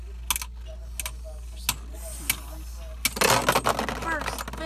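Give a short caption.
Beyblade spinning tops launched with ripcord launchers into a plastic stadium dish.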